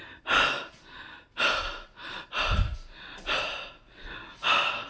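A man breathing hard and fast, loud gasping breaths about one a second: frightened panting after a door slammed shut and trapped him in the room. A dull low thump comes about three seconds in.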